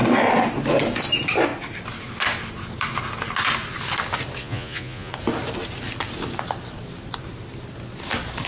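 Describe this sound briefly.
Clear plastic gift bags crinkling and rustling as they are handled and closed with a hand-held clip heat sealer, with scattered short sharp clicks and taps.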